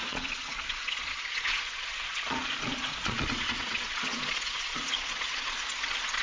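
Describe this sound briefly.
Onions, chili and olive oil sizzling steadily in a frying pan as cooked penne is spooned in and stirred, with scattered knocks of the slotted spoon against the pan.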